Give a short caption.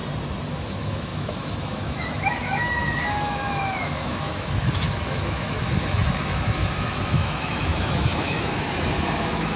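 Steady hum of a Boeing 787-8's jet engines at taxi power.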